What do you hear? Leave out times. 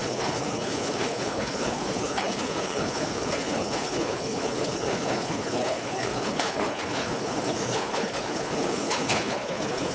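New York City subway train running through a tunnel, heard from inside the car: a loud, steady rumble of wheels on rail with scattered sharp clicks as the wheels pass over rail joints.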